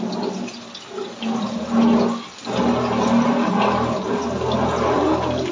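Chicken pakoras deep-frying in hot oil in an iron kadai, a steady crackling sizzle with small pops, over a steady low hum.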